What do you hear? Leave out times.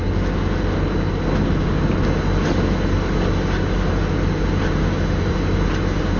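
Mortar pump mixer running steadily, a continuous mechanical hum with a few short knocks.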